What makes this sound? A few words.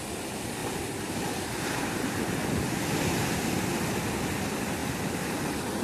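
ocean waves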